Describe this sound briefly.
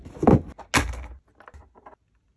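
Clicks, taps and knocks of the small plastic parts of a 1:18-scale Traxxas TRX-4M RC crawler being handled and fitted, in several bursts.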